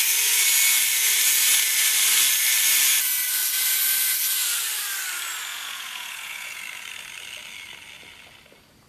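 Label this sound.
angle grinder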